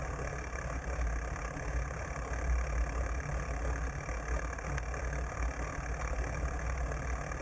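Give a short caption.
Wind buffeting a bike-mounted camera's microphone, with the knobby fat tyre rolling over wet sand and shells.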